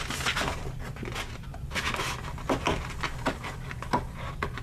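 Sheets of 12x12 scrapbook paper being handled and leafed through by hand: faint sliding and rustling, with a few brief crisp flicks as pages are turned.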